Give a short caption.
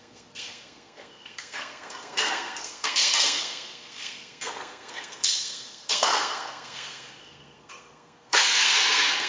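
Steel slide vents being set onto pins and slid across a steel plate on a steel table: a dozen or so irregular metal clanks and scrapes, some ringing briefly.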